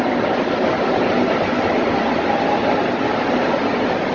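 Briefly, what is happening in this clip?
ITX-Cheongchun electric multiple-unit train departing and running past the station platform.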